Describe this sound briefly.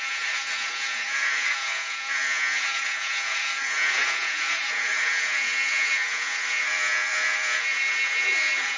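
Bench grinder running with a steady motor whine while a steel hook is pressed against its pink abrasive wheel, adding a continuous rasping grind of metal on the wheel; a few of the tones waver in pitch as the pressure changes.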